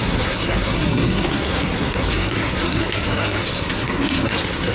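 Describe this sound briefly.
Steady rain falling, with many small drops pattering and a low rumble of distant thunder underneath.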